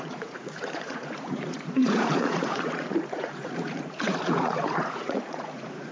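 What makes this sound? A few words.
kayak paddle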